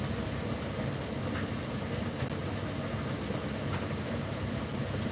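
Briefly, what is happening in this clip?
Indesit IDC8T3 condenser tumble dryer running: a steady hum from its motor and turning drum, with scattered light clicks throughout.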